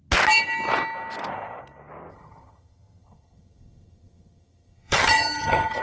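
Two shots from a Rossi R92 lever-action rifle in .44 Magnum, about five seconds apart, each sharp crack followed by a long metallic ringing that slowly dies away.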